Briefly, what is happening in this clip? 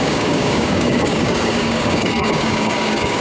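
Electric suburban local train running along a station platform, heard from its open doorway: a steady rumble of wheels and running gear.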